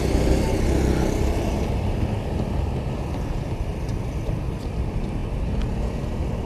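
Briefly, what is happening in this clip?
A motor vehicle passing close by on the street.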